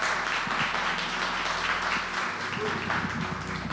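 Small seated audience applauding steadily.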